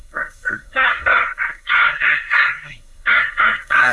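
Speech: a student talking in quick syllables, thin-sounding.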